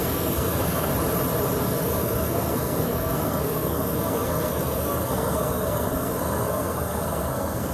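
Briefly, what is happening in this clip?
Boeing 737 airliner's jet engines running at idle on the ramp.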